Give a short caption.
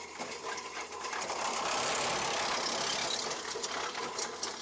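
A Woodland Mills WC68 6-inch PTO wood chipper, driven by a tractor, chewing through a small, dry, somewhat rotten ash branch.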